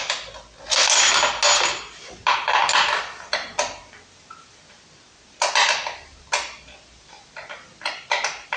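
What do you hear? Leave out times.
Chainsaw parts being handled on a wooden workbench: irregular knocks, clicks and rattles of plastic and metal.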